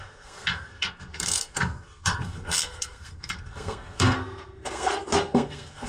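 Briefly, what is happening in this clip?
Ratchet wrench clicking and a long socket extension scraping and knocking against the inside of a Caterpillar 14G grader's sheet-metal air cleaner housing in irregular bursts, as the nuts holding the old filter assembly are worked loose.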